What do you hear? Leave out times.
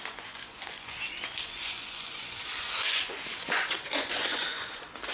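Packaging rustling and crinkling as a small pouch with a phone lanyard cord is unwrapped by hand.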